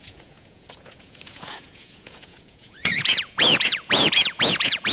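PVC rubber duck squeezed in a quick run of about nine squeaks starting about two and a half seconds in, each squeak rising then falling in pitch. It is a modern duck with no whistle inside, its squeak volume-limited, and it sounds comparatively quiet.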